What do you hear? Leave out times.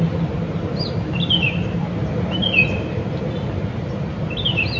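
Small birds chirping.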